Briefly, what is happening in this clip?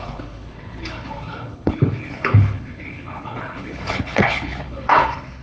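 Plastic bag crinkling as a frozen cow's foot is unwrapped.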